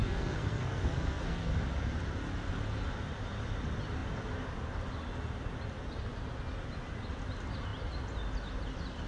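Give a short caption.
City street traffic: a steady rumble of engines and tyres.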